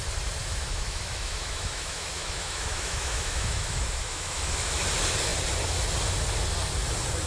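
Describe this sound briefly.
Sea surf breaking and washing over breakwater rocks in a steady hiss, under a heavy low rumble of wind buffeting the microphone.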